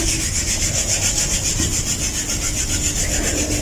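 Palms rubbed briskly together, an even, rapid swishing of skin on skin at several strokes a second, warming the hands before they are cupped over the eyes. It stops just before the end.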